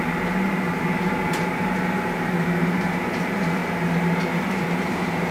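Steady electric hum with a faint higher whine and a few light ticks: the standing sound of a Märklin ICE model's ESU sound decoder, played through its onboard speakers.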